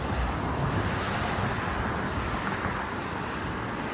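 A couple of cars passing on the road, a steady rush of tyre and road noise that swells about a second in and then slowly fades.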